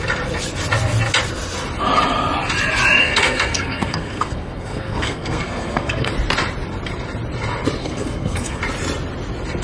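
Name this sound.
cookware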